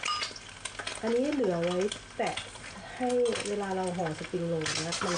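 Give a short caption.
Metal spoon scraping and tapping inside a ceramic bowl, giving short squeaky scrapes and clicks, over eggs sizzling in hot oil in a wok.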